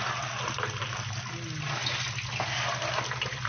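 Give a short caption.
Shallow water splashing and sloshing as a plastic scoop is worked through a tank packed with live stinging catfish, with many small, quick splashes from the wriggling fish. A steady low hum runs underneath.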